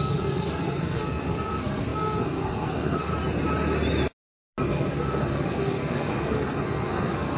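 Steady rushing background noise with a brief high warbling squeal about half a second in; the sound cuts out completely for half a second near the middle.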